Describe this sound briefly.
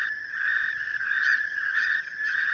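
Chorus of many frogs calling together, a continuous high pulsing trill that holds steady throughout.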